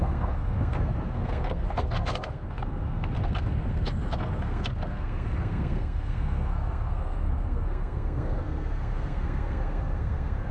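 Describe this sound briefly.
A heavy tow truck's diesel engine running steadily at idle.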